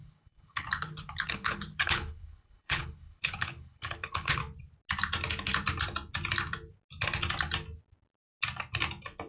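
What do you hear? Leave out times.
Typing on a computer keyboard: rapid runs of keystrokes in bursts, broken by short pauses.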